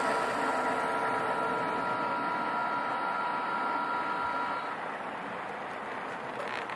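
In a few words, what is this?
model train horn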